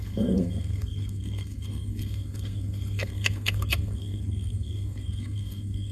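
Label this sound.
puppy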